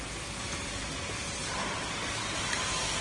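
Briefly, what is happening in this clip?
Automatic bottle-capping line running: the conveyor and star-wheel screw capper make a steady mechanical hum and hiss.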